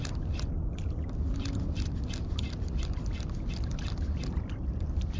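Steady low rumble of wind on the microphone, with frequent short crackles and ticks throughout.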